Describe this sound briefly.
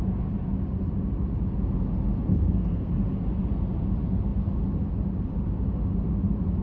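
A car driving: a steady low rumble of engine and road noise with a constant low hum, unbroken throughout.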